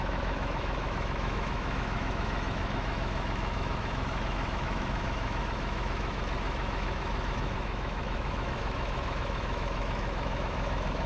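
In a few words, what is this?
tractor engine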